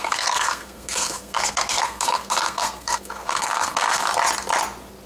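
Metal spoon scraping and clinking against a bowl and plate in a run of short, irregular strokes as spices and yogurt are worked together.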